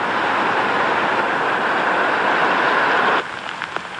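Fast-flowing floodwater rushing past, a steady loud hiss of moving water that cuts off abruptly near the end, leaving quieter noise with a few faint clicks.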